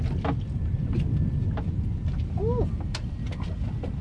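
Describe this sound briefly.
Steady wind rumble on the microphone aboard a drifting boat on choppy water, with scattered small clicks and knocks as fishing gear is handled.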